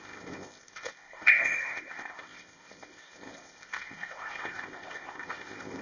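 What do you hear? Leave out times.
Water trickling and splashing.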